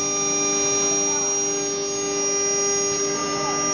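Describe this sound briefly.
CNC router spindle running at speed with a steady, high whine of several tones, while its bit cuts a groove pattern into a wood panel, adding a rough cutting hiss underneath.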